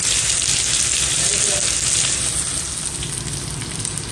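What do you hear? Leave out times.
Masala-coated taad surmai fish pieces shallow-frying in oil on a tawa over a medium flame: a steady sizzling hiss with scattered crackles.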